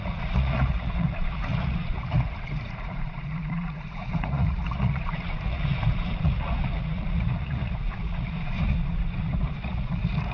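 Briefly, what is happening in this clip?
Water washing and splashing along the hull of a Hobie Adventure sailing kayak moving under sail through choppy water, mixed with wind buffeting the microphone. The noise surges and eases unevenly.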